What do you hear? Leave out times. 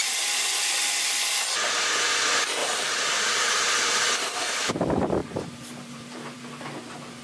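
Power tools working wood in quick cuts. First a router bit whines, its pitch dipping and recovering as it bites into the wood.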